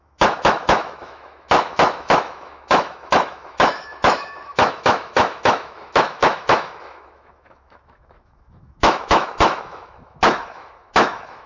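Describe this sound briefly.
Pistol fire from a 9 mm Glock 17.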